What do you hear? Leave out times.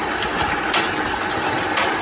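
Gorenje washing machine: a short control-panel beep.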